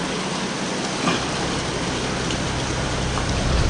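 Steady hiss of moving water, with a faint tap about a second in and a low rumble building near the end.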